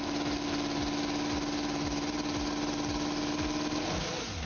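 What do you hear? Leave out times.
Freshly rebuilt 350 cubic-inch small-block Chevy V8 firing on its first test start and running steadily through open header pipes with no mufflers.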